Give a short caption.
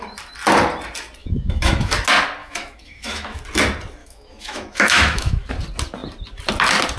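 Old wooden door frame being knocked and levered out of a doorway: irregular knocks, with cracking and scraping of timber as it comes away.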